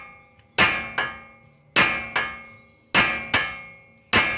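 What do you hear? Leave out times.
Hammer blows on the steel front suspension, working parts loose to remove the CV axle.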